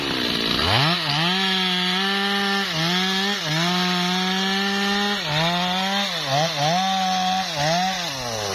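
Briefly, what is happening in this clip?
Two-stroke chainsaw revving up briefly, dropping back.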